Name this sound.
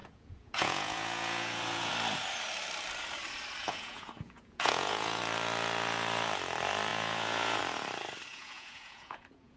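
hammer drill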